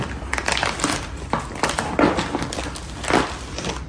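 Plastic packaging and bubble wrap crinkling and rustling as the parts are handled and pulled out of their wrapping, in irregular crackles with a sharper crackle a little over two seconds in.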